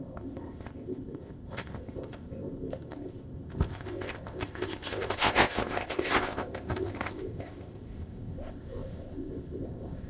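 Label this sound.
card pack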